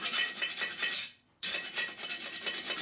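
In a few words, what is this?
metal file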